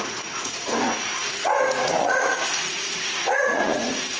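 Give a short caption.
Dogs barking and yipping in play.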